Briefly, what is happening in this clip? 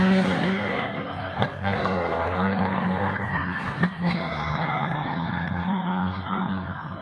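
Heavy truck diesel engine with a straight-through exhaust running at a steady idle.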